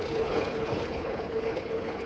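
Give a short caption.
An LDH1250 diesel-hydraulic shunting locomotive's engine running as it moves along.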